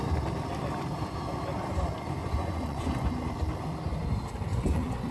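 LPG gas stove burner roaring steadily under a pot of soup at the boil.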